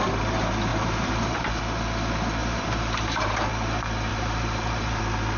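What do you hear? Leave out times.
JCB 3DX backhoe loader's diesel engine running steadily under load as its backhoe bucket digs through broken rock, with irregular knocks and clatter of stone against the steel bucket.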